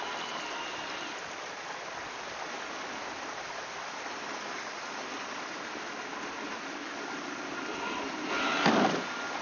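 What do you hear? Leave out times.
Radio-controlled model boat under way on open water: a thin, steady motor whine over a haze of water noise.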